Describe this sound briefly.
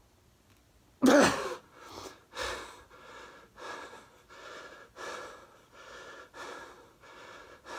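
A man panting hard from the effort of a long set of push-ups.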